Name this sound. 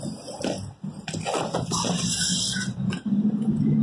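roller skates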